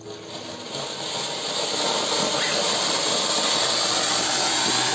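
Ground fountain firework (anar, or "flower pot") spraying sparks with a steady hiss that grows louder over the first few seconds as the fountain builds to full height.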